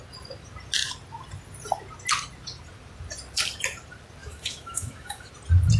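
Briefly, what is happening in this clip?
Close-miked mukbang eating by hand: wet chewing of rice and fried mackerel, with irregular sharp mouth clicks and smacks, and a dull thump late on.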